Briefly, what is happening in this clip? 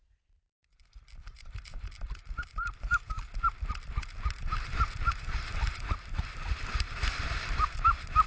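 Harness-mounted camera jostled as the dog runs: rapid low thumping and rumble.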